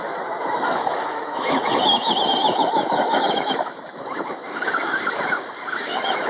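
Radio-controlled monster trucks churning through a shallow creek, water splashing and spraying right at the microphone, with the trucks' motors whining under the splash. The noise eases near the end.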